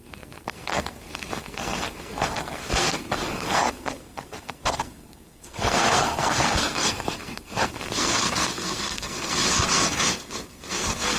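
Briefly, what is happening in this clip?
Irregular scratchy rustling noise, coming and going in short bursts with brief gaps: the handling noise of a phone or tablet picked up by its own microphone as fingers work the touch screen.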